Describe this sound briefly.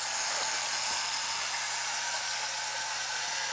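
Small electric motor of a homemade Rube Goldberg machine running steadily, with a low hum and a few faint mechanical clicks.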